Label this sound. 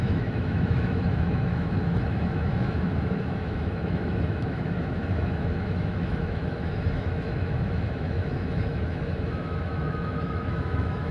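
train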